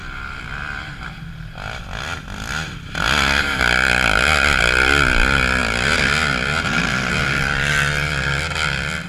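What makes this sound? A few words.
ATV engine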